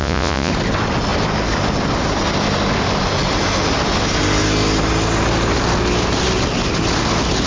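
Suzuki Gixxer 250's single-cylinder engine running steadily under way, with wind rushing over the microphone. Midway a second, higher engine note joins for about two seconds.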